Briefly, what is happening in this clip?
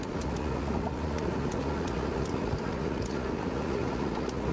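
Steady road and engine noise of a car driving, heard from inside the cabin. Many small, scattered ticks sound over it.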